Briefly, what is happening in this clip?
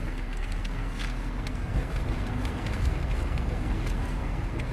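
Mazda ND Roadster being driven: engine running under a steady low rumble of road and wind noise, with scattered light clicks.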